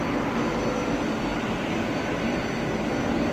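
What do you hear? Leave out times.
A steady mechanical roar with a faint hum and a slowly wavering whine, holding the same level throughout.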